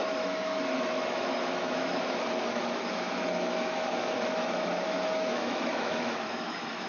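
Upright bagless vacuum cleaner running steadily with a hum and a steady whine. Near the end it is switched off and the motor's pitch falls as it winds down, with a brief loud blip at the very end.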